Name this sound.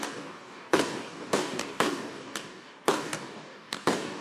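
fireworks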